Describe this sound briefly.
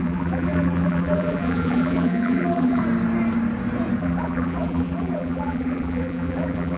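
A field of street stock race cars lapping a dirt speedway track. The engines rise and fall in pitch, swelling loud each time the pack comes past and fading as it moves away, several times over.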